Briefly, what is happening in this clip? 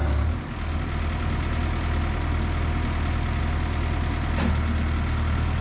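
Case 570T backhoe loader's diesel engine running while the backhoe arm is worked, its note shifting now and then, with occasional clunks.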